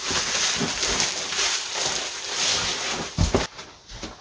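White plastic sacks of threshed buckwheat rustling as they are handled and lifted, followed by a dull thump about three and a half seconds in.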